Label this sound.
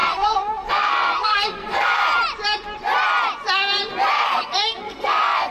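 children shouting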